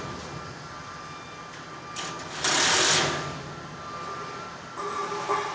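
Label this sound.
impact driver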